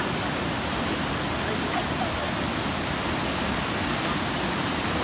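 Swollen, fast-running river water pouring over and through the bamboo slats of a fish weir (yana), a loud, steady rush of churning water.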